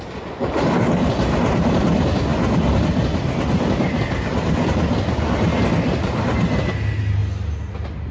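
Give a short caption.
JR Shikoku 2700 series diesel limited express train passing close by at speed, its wheels running over the rails.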